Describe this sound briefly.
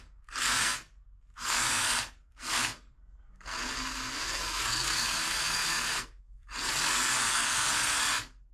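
Bosch GST 18V-LI cordless jigsaw's motor, its housing opened, triggered on and off about twenty times in a row during a bench test.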